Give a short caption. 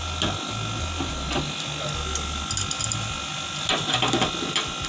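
An adjustable spanner loosens the metal lock-nut cap on a split air conditioner's service valve, giving scattered metallic clicks and taps. Under it runs a steady machine hum with a thin high whine.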